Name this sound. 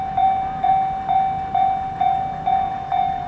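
crossing bell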